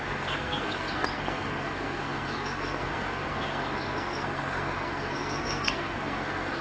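Young chicken cheeping: short, high chirps scattered every second or so, over a steady background hiss and hum.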